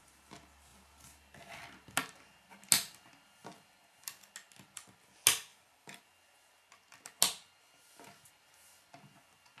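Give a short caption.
Plastic K'nex rods and connectors clicking as they are snapped together and handled against a wooden tabletop: irregular sharp clicks.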